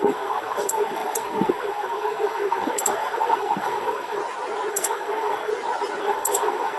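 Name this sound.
clicks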